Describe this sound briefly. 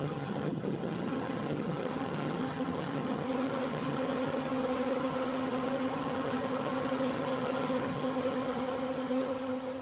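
Honeybee swarm buzzing: a steady, dense drone of many bees in flight.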